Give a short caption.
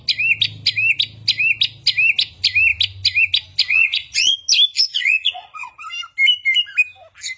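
Caged samyong songbird singing loudly: fast runs of sharp chirps and whistled notes that keep changing phrase.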